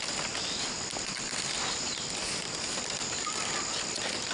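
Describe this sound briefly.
Outdoor wilderness ambience: a steady high-pitched chorus, a few short chirps, and many irregular sharp clicks and taps close by.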